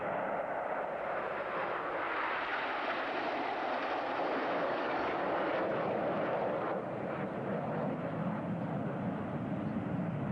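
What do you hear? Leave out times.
Jet noise from a nine-aircraft aerobatic formation, the Red Arrows' BAE Hawk jets, passing overhead.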